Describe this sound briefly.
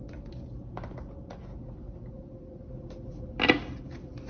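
Tarot cards being handled off camera: scattered light clicks and taps of card stock.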